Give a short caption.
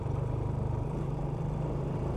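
Royal Enfield Classic 500's single-cylinder engine running as the motorcycle is ridden downhill.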